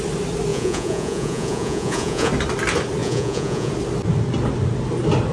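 Commercial kitchen at a chargrill: the steady hum of the extraction hood, with a few sharp metal clicks and clinks of tongs against the grill grate, a cluster about one and a half to two and a half seconds in and two more near the end.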